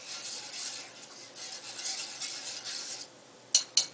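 Wire whip stirring cheese sauce in a stainless-steel saucepan, a steady scraping, then three sharp taps of the whip against the pot near the end.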